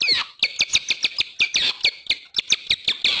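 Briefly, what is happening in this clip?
Otters calling: rapid, high-pitched chirps and squeaks in long runs, broken by a few short pauses.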